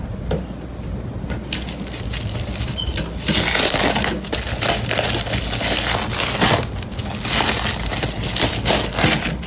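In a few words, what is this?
plastic wrap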